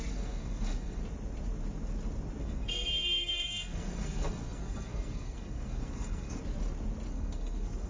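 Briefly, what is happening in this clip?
Car driving in town traffic heard from inside the cabin: a steady low engine and road rumble.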